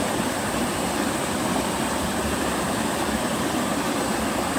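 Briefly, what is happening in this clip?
A small waterfall in a mountain stream, pouring over rock ledges into a pool: a steady, unbroken rush of water.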